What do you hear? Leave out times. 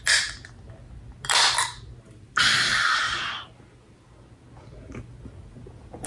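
Can of Dr. Zevia soda being handled and opened: a few sharp clicks and cracks.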